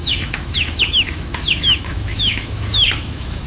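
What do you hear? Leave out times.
Chicks peeping.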